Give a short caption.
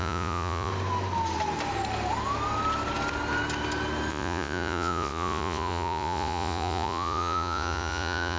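Fire engine siren heard from inside the cab, repeatedly winding up quickly and falling away slowly.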